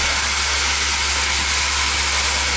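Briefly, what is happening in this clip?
Steady hiss of steaks sizzling between the closed hot plates of a Tefal OptiGrill electric contact grill, over a low steady hum.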